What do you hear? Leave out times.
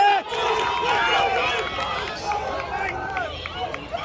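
Crowd of track-meet spectators shouting and cheering a relay race, many voices overlapping.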